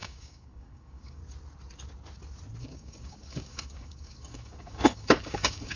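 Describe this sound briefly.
Scattered light clicks and knocks of a wrench and metal engine parts being handled in a car's engine bay.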